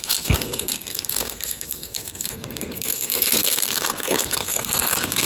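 Plastic packaging crinkling as it is handled, with scattered light clicks that get busier in the second half.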